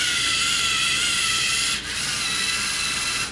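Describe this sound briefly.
LEGO Mindstorms EV3 servo motors whirring with a geared whine as the robot's arm lowers to set down its load.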